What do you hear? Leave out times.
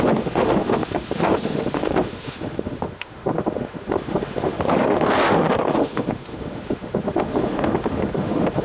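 Wind buffeting the microphone of a camera mounted on a semi-crawler tractor, in loud surging gusts with crackle, over the tractor and its rear-mounted levee-coating machine working the soil.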